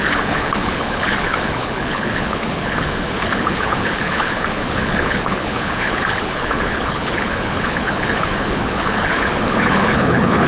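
Water hissing and splashing along the hull of a moving six-person outrigger canoe, with scattered small splash ticks. The sound swells a little near the end.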